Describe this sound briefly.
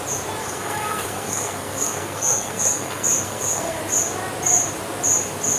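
Insect chirping.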